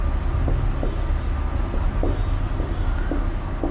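Marker pen writing on a whiteboard: faint, scratchy strokes with short ticks as letters are drawn.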